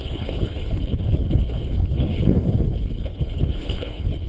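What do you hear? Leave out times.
Mountain bike riding along a dirt trail: a loud, uneven low rumble of wind buffeting the GoPro's microphone and tyres rolling over the ground, with the odd sharp click or rattle from the bike.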